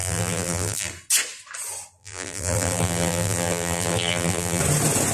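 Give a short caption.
Budgerigars giving a few short, sharp calls.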